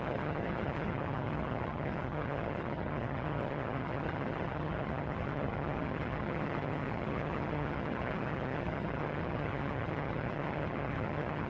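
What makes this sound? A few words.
motorcycle wind noise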